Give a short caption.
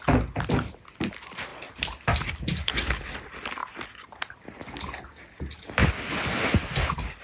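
A boy chewing a piece of Extreme Sour Now and Later watermelon taffy candy close to the microphone: irregular small wet clicks and crunches.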